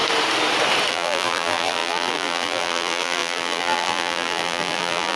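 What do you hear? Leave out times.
Steady, even hiss of forest background noise, with scattered faint clicks.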